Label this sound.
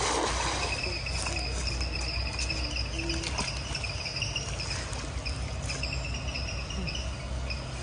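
cast net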